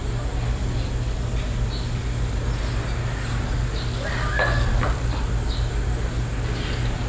貢寮老街, New Taipei City - Small town